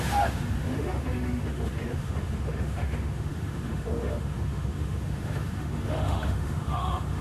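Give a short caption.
Dodge Ram 1500 V8 pickup's engine running under load and revving up in three long swells as the truck, stuck in deep mud, is driven back and forth to rock it free.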